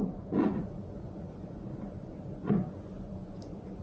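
A few light knocks of a table knife and a small ceramic bowl against each other and the wooden table as jam is scooped out: two close together just after the start, and a louder one about two-thirds of the way through.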